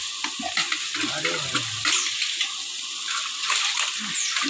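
Chicken masala for biryani sizzling in an aluminium pot over a wood fire: a steady hiss with scattered small pops and crackles.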